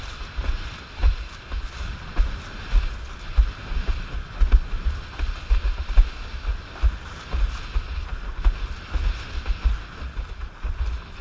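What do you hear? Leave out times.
Wind buffeting the rig-mounted camera's microphone in constant, irregular low gusts, over the steady rush and splash of a Starboard 94 windsurf board planing through choppy water.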